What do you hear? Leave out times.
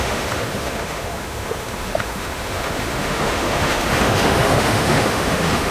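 A soft, steady rushing noise with no distinct source, like distant surf or wind.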